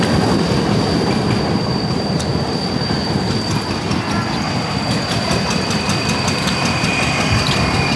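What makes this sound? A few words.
vehicle engine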